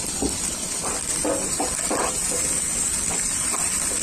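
A perforated steel spatula scraping and stirring chicken curry in an iron kadai, in irregular strokes starting about half a second in, over a steady sizzle of the curry as water is added.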